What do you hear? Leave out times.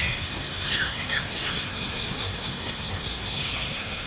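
Insect trilling.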